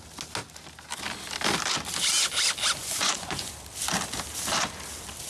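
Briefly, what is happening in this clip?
Metal mobile-home skirting trim being handled and fitted by hand.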